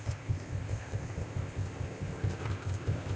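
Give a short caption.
Miniature park railway locomotive approaching along the track, its engine running with a steady, rapid low pulsing beat.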